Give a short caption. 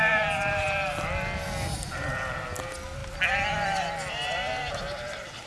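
A large flock of sheep bleating, many calls overlapping and wavering in pitch.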